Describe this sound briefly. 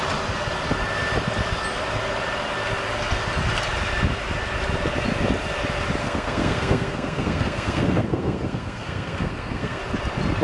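John Deere 8530 tractor's six-cylinder diesel engine running steadily under load while pulling a harrow across the field, its pitch dipping slightly as it passes.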